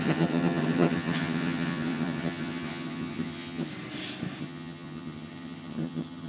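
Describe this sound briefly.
Amtrak California passenger train of bilevel coaches passing close by, its wheels clattering over the rail joints in a dense rumble.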